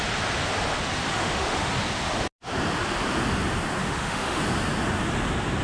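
Steady rush of Vernal Fall's water pouring and splashing down over granite boulders, heard close up in its spray. The sound cuts out for a moment about two and a half seconds in.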